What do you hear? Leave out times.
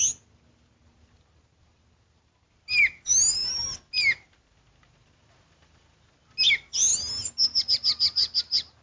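Orange-headed thrush singing.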